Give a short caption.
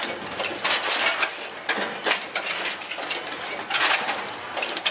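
Power strip automatic assembly machine running: a continuous, dense clatter of mechanical clicks and knocks as its mechanisms move and press the plastic socket housings.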